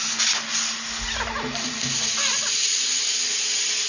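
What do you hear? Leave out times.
Plasma cutter torch hissing steadily as it cuts along the edge of quarter-inch steel plate. The hiss breaks off briefly several times as the cut stops and restarts.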